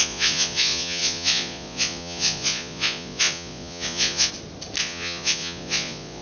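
Small hard pills and tablets being handled on a table, a string of sharp, irregular clicks and crunches, about two to three a second.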